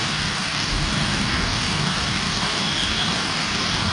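Heavy rain pouring steadily onto a flooded street, a constant hiss.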